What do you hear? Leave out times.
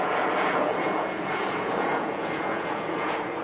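Jet airliner's engines running at taxi power.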